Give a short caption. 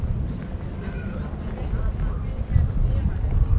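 Outdoor ambience while walking a paved promenade: wind rumbling on the microphone.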